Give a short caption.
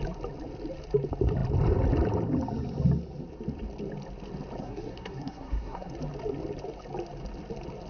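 Underwater sound of a scuba diver breathing through a regulator.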